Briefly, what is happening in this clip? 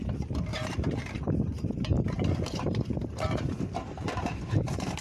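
Old metal tobacco tins clinking and knocking against each other as a hand rummages through them in a wicker basket, in many small irregular clicks.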